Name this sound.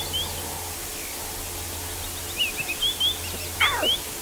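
lion cub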